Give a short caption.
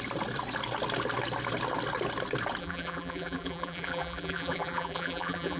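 Jenn-Air dishwasher late in its Quick Wash cycle: water splashing and trickling inside the tub over a steady low pump hum.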